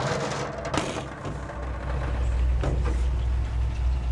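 Cast iron skillet scraped out across a steel mesh grate and set down on a stainless steel counter with a knock, then another knock about two seconds later, over a steady low rumble.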